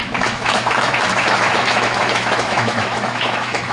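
Audience applauding, starting at once, fullest about a second in and thinning out toward the end.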